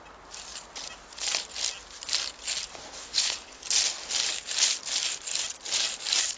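Footsteps crunching through forest-floor litter, about two steps a second, starting about half a second in.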